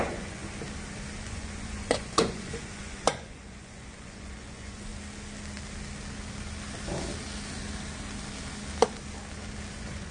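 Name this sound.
stir-frying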